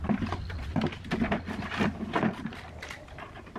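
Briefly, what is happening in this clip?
Cordless drill-driver run in about a dozen short bursts, backing screws out of an amplifier's metal front panel, with handling clatter and scraping of the sheet-metal chassis between the bursts.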